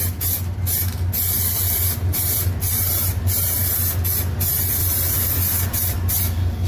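Aerosol spray-paint can spraying in a series of short hissing bursts, about a dozen, with brief gaps between them.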